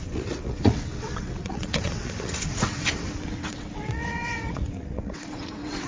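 A cat meows once, about four seconds in: a single short call that rises slightly and falls. There are scattered small clicks and knocks around it.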